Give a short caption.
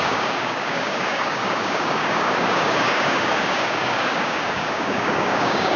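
Steady wash of small waves lapping at the water's edge, with some wind on the microphone.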